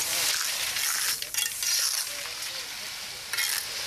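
Wet concrete pouring from a concrete pump hose into a block wall's hollow cells: a steady hiss and splatter of slurry, with a couple of sharper splats.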